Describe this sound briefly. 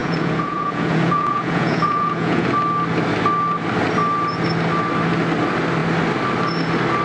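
Wirtgen W2200 cold milling machine working.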